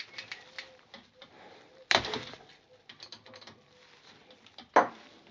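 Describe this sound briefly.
Metal clinks and clanks of a spanner against a motorcycle fork's top cap as the cap is undone and lifted off the fork tube. There are about half a dozen sharp knocks spread out.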